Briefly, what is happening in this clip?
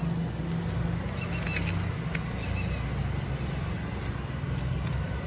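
Steady low outdoor rumble, traffic-like.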